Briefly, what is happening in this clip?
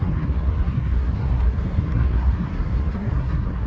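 Steady low outdoor rumble.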